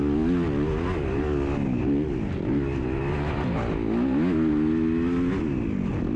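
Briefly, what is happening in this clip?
Off-road dirt bike's single-cylinder engine, heard close up from on the bike while it is raced, revving up and down continuously. The pitch climbs and drops again and again as the throttle is opened and shut through corners and gear changes.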